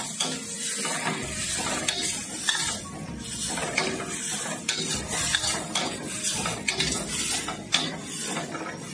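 Metal spatula scraping and knocking against a wok as chopped greens are stir-fried, with a steady sizzle of the frying underneath and frequent sharp scrapes and clicks.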